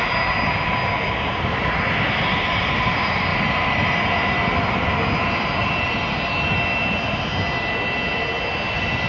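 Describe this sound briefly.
Gulfstream IV business jet taxiing, its two Rolls-Royce Tay turbofans at low taxi power, giving a steady high-pitched whine over a rumble.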